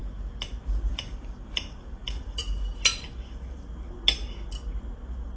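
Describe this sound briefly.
Metal knives and forks clinking and scraping against plates as rolled crepes are cut, in irregular sharp clinks.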